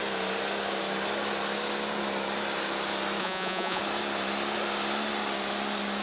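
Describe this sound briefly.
Pro stock pulling tractor's turbocharged diesel engine running at full throttle under the load of the sled.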